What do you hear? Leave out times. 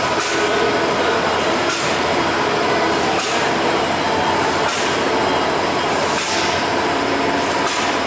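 Plastic bag-making machine running steadily.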